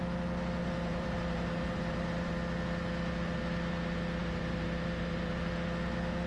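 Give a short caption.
Tandem paramotor trike's engine and pusher propeller running steadily in flight, its pitch drifting slightly up and down.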